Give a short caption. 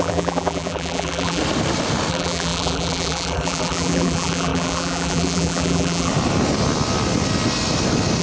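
Bell UH-1 Huey helicopter's turbines and rotor running steadily as it lifts off and departs, with a thin high whine over the rotor beat.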